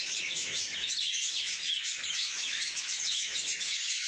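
A flock of budgerigars chattering and chirping continuously, many overlapping high chirps and warbles.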